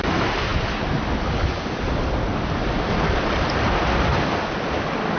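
Sea water washing against a rocky shore in a steady rush, with wind rumbling on the microphone.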